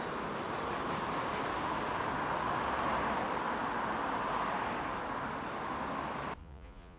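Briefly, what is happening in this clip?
Road traffic with a ČKD Tatra K2 articulated tram running along its street track.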